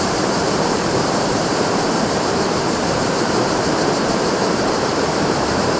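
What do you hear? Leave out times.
Steady rush of a river's running water over rapids.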